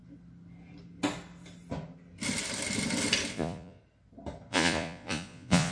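Jack industrial lockstitch sewing machine stitching satin bias binding onto tulle in short bursts, the longest about a second and a half near the middle, with a few sharp clicks between runs over a low steady hum.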